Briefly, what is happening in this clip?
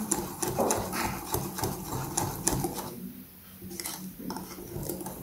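Wire balloon whisk beating chocolate cake batter in a glass bowl.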